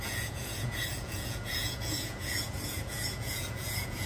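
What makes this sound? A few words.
whetstone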